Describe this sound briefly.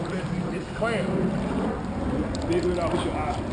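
Shallow creek water sloshing and trickling as someone wades and moves a dip net through it, with faint, indistinct voices now and then.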